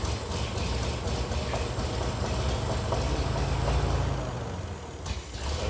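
The 1927 American LaFrance pumper's engine running on a fresh start, its sound building up to about four seconds in, sagging briefly, then picking back up.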